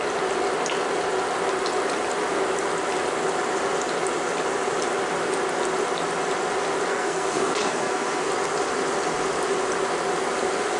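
Beef pastelillos (fried meat pies) frying in shallow hot oil in a skillet: a steady sizzle with small scattered pops, over a faint steady hum. A single sharp clack about seven seconds in.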